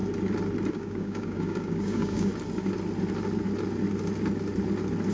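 Tabletop wet grinder running steadily, its motor humming as two stone rollers turn in the steel drum, grinding soaked rice into idli batter.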